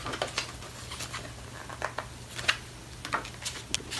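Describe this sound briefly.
Paper pages of a small paperback poster book being handled and turned, rustling and flicking softly.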